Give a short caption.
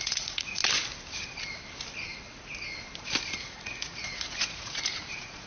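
Bamboo stems rustling and cracking as they are grabbed and cut with a blade, in several loud, short bursts.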